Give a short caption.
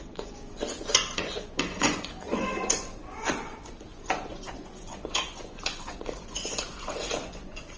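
Close-miked eating of noodles and macaroni: a metal fork clicking and scraping on a plate, with chewing between bites.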